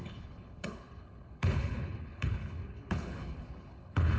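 A basketball bouncing in a gym: about six separate thuds at irregular spacing, two of them louder than the rest, each echoing through the hall.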